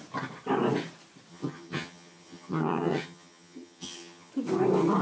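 Small dog growling in short bursts while play-fighting a chew treat, about four growls with the longest and loudest near the end.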